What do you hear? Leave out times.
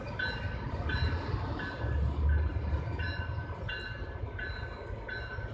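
Tail end of a freight train of refrigerated boxcars rolling past and away, with a steady low rumble from the wheels.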